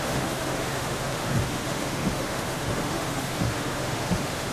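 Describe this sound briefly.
Steady rain with wind from a passing tropical-storm rainband.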